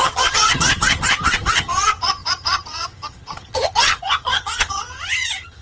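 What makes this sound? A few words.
laughter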